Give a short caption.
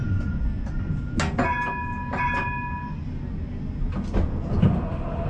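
A GVB Combino tram running on its rails: a steady low rumble with occasional knocks from the wheels.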